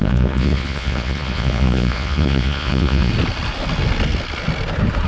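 Wind buffeting the microphone: an uneven, gusty low rumble with a fainter hiss above it.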